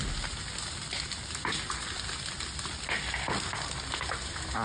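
Reed and grass fire burning: a steady crackling hiss with scattered sharp pops.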